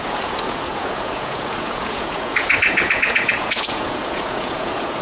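Middle spotted woodpecker calling: a quick run of about nine short notes over about a second, then two higher, sharper notes.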